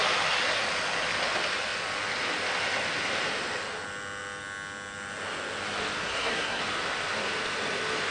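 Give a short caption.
Hornby Class 06 OO-gauge model diesel shunter running slowly along the track, its small electric motor whirring and its wheels rolling on the rails.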